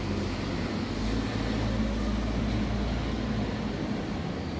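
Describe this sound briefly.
Wheel loader's diesel engine running and rising and falling in pitch as it works.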